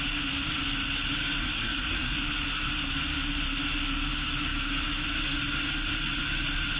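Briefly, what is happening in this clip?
Steady drone of an aircraft propeller engine at constant speed, with wind rushing past a hang glider in flight.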